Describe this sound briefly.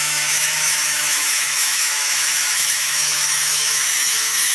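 A 4.5-inch angle grinder with a 40-grit flap disc starting up.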